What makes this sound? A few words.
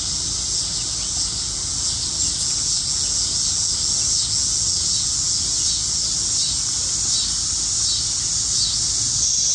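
cricket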